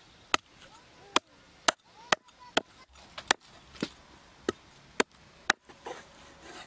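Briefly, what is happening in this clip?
Cleaver chopping raw meat and bone on a wooden log chopping block.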